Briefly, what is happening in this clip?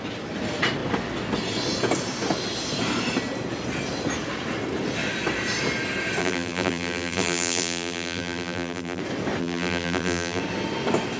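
Freight train cars rolling past steadily, the wheels clicking over the rail joints.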